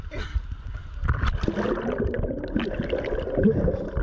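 River water gurgling and bubbling around a camera as it goes under the surface. The sound turns louder and bubbly about a second in.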